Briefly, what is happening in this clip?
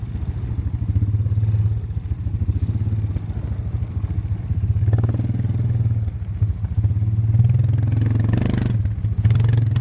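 Small 110cc ATV engine running steadily at low trail speed, a low drone throughout.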